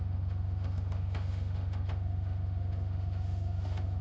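An engine idling steadily, with a few light knocks and a thin steady whine that comes in about halfway through.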